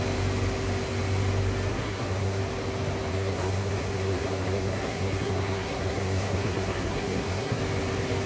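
Hot-air furnace and its industrial blower fans running: a steady rushing noise with a constant low hum and a steady mid-pitched tone.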